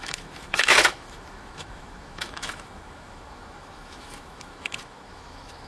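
Plastic blister packaging of a tire plug kit being handled and opened: a short crinkling rustle about a second in, then a few light clicks of plastic and tool handling.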